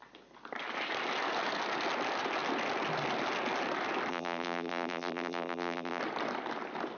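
Audience applauding: dense clapping that starts about a second in, holds steady and fades near the end.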